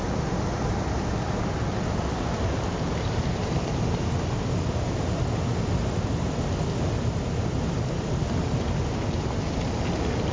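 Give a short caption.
Steady rushing noise of a working maple sap evaporator at full boil: the fire under the pans and the sap boiling, even and unbroken throughout.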